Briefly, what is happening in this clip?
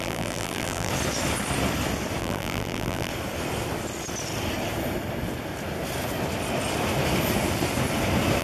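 Loaded iron-ore hopper wagons rolling past close by.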